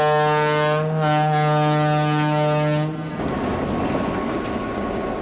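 Diesel switcher locomotive's air horn sounding a loud, steady blast with a brief break just under one and a half seconds in, stopping about three seconds in. After it, the rumble of boxcars rolling past on the rails.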